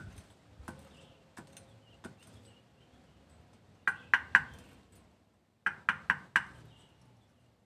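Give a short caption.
Sharp knocks with a short metallic ring from handwork on a knife and its wooden handle. A few scattered single taps come first.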